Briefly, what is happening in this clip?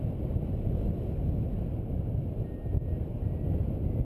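Wind buffeting a GoPro's microphone in paraglider flight.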